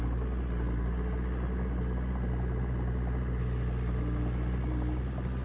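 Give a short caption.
Heavy diesel engine of earthmoving machinery running steadily with a deep drone.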